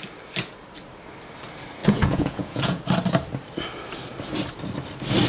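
Clunks, knocks and scrapes as a Saab 9000 AC condenser fan and motor are set into their steel mounting ring and the blade is turned by hand. The loudest scrape comes near the end, and it comes from the blade tips rubbing on the ring at a point where the ring looks bent.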